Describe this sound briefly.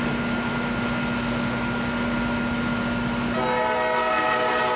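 Norfolk Southern diesel locomotive's multi-chime air horn sounding long, long, short, long, the pattern blown for a grade crossing.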